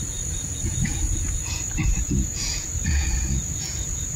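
Crickets chirring in a steady, high, unbroken drone, with a couple of sharp knocks from handling about two seconds in.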